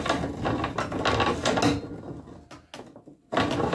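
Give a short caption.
A reamer cutting inside a rifle barrel's bore.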